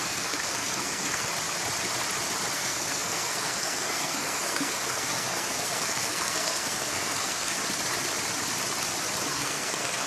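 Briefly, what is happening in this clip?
A stream running over rocks and small cascades: a steady rushing and splashing of water.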